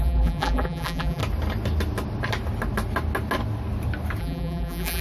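Scattered light clicks and crackles of a plastic flour packet being handled as all-purpose flour is shaken out into a bowl, mostly in the first three and a half seconds, over a steady low hum.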